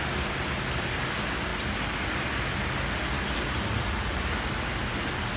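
Steady hiss of rain with a low rumble of street traffic underneath.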